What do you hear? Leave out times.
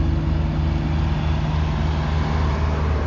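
Farm tractor engines running as tractors drive past on a paved road, one close by and another approaching.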